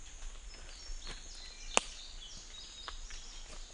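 Footsteps crunching through dry leaf litter and twigs in the woods, with scattered crackles and one sharp snap about two seconds in. A steady high insect drone runs behind.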